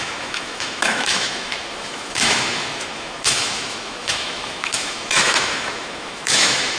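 Sharp smacks of volleyballs at irregular intervals, roughly once a second, some in quick pairs. Each smack echoes through a large empty gym.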